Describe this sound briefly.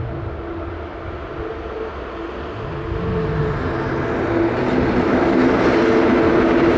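A train moving along the platform close by.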